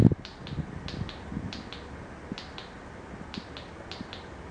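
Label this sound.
remote control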